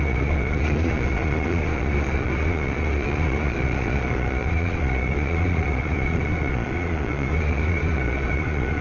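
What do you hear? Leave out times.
Nankai 6000-series electric train running on the line, heard from inside the car.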